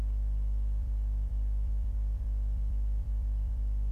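Steady electrical mains hum in the recording, loud and unchanging, with a faint slow pulsing in its lower overtones.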